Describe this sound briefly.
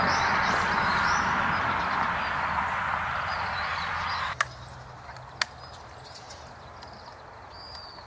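Outdoor nature ambience.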